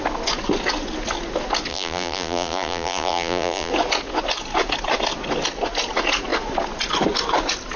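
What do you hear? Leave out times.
Close-miked eating of chicken curry and rice: chewing and lip smacking, a fast, irregular run of sharp mouth clicks and smacks.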